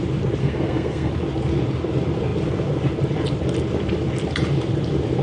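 A man drinking a mug of warm liquid in gulps, swallowing it down, with a few small mouth or mug clicks about three to four and a half seconds in.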